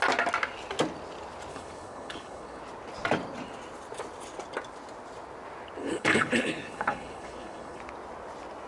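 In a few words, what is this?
firewood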